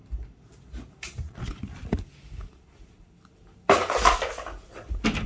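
Scattered light knocks and footsteps of a child getting up and moving about a small room, then sudden loud rubbing handling noise about three and a half seconds in as the camera is picked up and moved.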